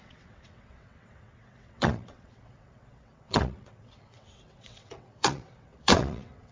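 Fiberglass cowl hood on a Ram 2500 pickup slammed shut, four sharp loud bangs with a brief ringing after each, about a second or two apart.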